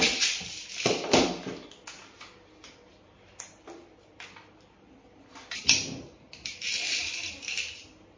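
Plastic toy rifle and its parts being handled on a table. Plastic bags of 6mm BBs crinkle and rattle at the start, followed by scattered clicks and knocks of plastic parts. The sharpest knock comes about five and a half seconds in, and there is a rustle shortly after.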